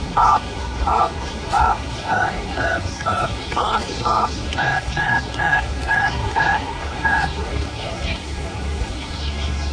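Telephone keypad dialing tones: about fifteen short two-note beeps in quick succession as a phone number is keyed in, sounding faint.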